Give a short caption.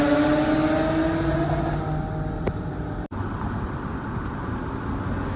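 Car engine accelerating hard, its pitch slowly rising, over road noise heard from inside a car.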